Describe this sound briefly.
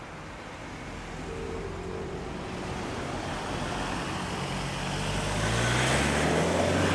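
A motor vehicle passing close by on a road.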